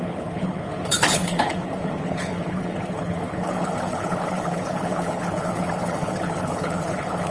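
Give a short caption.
Mutton biryani gravy boiling and bubbling in a stainless-steel pot while it is stirred with a spatula, with two sharp clinks of the utensil against the pot.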